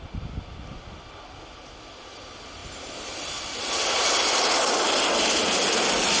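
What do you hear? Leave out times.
Airbus A321neo jet airliner's Pratt & Whitney PW1100G geared turbofans at takeoff power as it lifts off and climbs past.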